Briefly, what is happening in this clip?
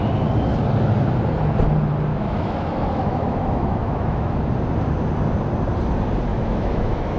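Steady rushing, rumbling noise.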